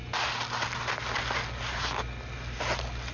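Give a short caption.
Scratchy, crackling rustles.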